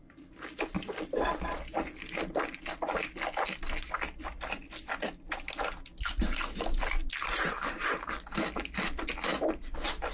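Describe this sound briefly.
Close-miked eating sounds: a person slurping Buldak spicy stir-fried noodles and chewing wetly, with crunchy bites, in irregular bursts and a quieter pause part-way through.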